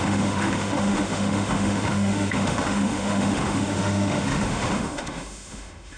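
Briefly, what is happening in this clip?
Arcelik 7103 Y front-loading washing machine turning its drum during a wash: a steady motor hum with wet laundry tumbling and knocking inside.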